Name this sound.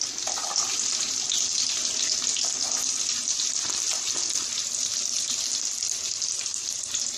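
frying food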